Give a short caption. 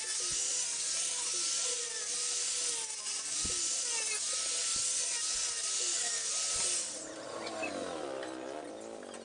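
Angle grinder fitted with a sanding disc running steadily against plywood, a loud hissing grind.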